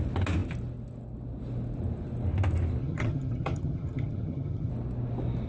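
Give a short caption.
Consul 16 kg top-load washing machine starting its cycle: a low steady hum with a few clicks.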